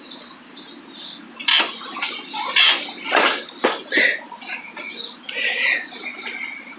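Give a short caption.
Birds chirping faintly in the background, short high calls repeating over and over.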